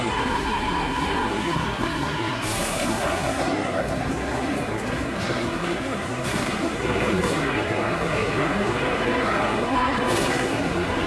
Str Subway Station, New York, NY, Verenigde Staten - 42nd Str Subway Station
Zoom H4n Pro